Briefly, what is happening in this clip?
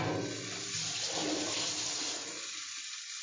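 Hot oil sizzling steadily in a non-stick kadai of fried fish pieces and vegetables as they are stirred.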